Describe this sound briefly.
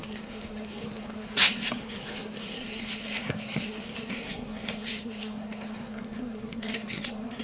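Paper and plastic wrapping crinkling and rustling as it is handled and pulled off a leather tote bag, with several sharp crinkles, over a steady low hum from the motor of a baby's Rock 'n Play sleeper.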